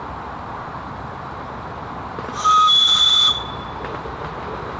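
Miniature 7¼-inch gauge steam locomotive sounding one short, high-pitched blast on its whistle, about a second long, a little past the middle.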